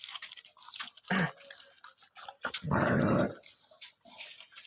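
Street dogs lapping milk from a steel plate in short wet bursts. About two and a half seconds in, one dog gives a short, loud growl at the crowded plate.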